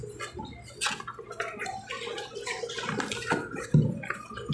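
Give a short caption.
Irregular small clicks, taps and rustles from a two-week-old pug puppy being handled in the hand with a tissue, with a few louder soft thumps.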